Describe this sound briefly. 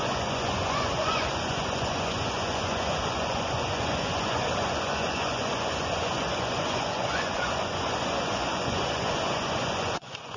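River water rushing steadily over rocks in a shallow rapid. Faint distant voices call out now and then.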